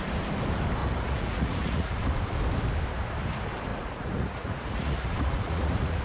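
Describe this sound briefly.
Rushing whitewater of a rapid in spring flood, churning around a canoe, with wind buffeting the microphone.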